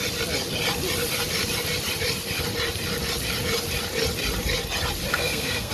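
Food frying in hot oil in a large metal pot over an open fire, sizzling as a metal spoon stirs and scrapes the pot bottom in quick repeated strokes.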